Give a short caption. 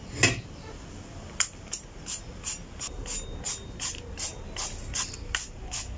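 A rusty iron spatula is set down on an aluminium tray with a few sharp clanks.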